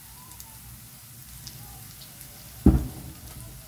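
Small fish frying in oil in a pan, a faint steady sizzle, with one low thump about three seconds in.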